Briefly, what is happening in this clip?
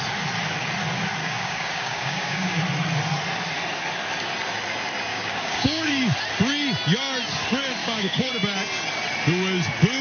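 Stadium crowd noise under a broadcast.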